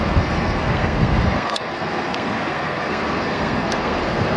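Steady railway station ambience, a noisy rumble from a diesel multiple unit standing at the platform with its engine running, with two brief clicks partway through.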